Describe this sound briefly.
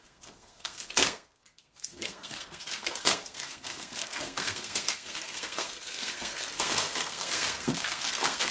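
Clear plastic shrink-wrap crinkling and crackling as it is torn and pulled off a cardboard box.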